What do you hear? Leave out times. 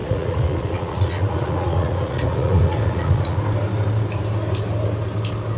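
Kachori patties frying in hot oil in a nonstick wok, with a soft sizzle and scattered small crackles and taps as a wooden spatula moves them about the pan.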